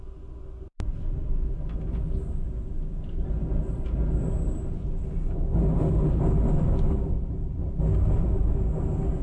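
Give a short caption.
Amtrak Superliner passenger train running, heard from inside the car: a steady low rumble of wheels on track with a faint steady hum.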